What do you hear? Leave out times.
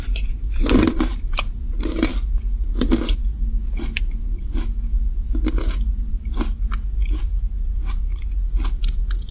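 Close-miked chewing of salt-baked shelled macadamia nuts: irregular crisp crunches as the nuts are bitten and ground.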